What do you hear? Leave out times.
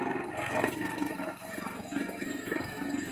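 Trailmaster MB200 minibike's single-cylinder four-stroke engine running under way.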